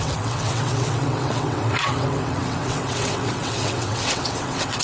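Outdoor ambience with a steady high insect drone and a low hum, broken by one sharp click about two seconds in and a few small clicks near the end from handling the canopy's frame parts.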